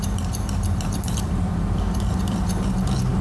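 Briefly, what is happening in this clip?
Barber's scissors snipping hair over a comb in quick runs, working scissor-over-comb to start a taper.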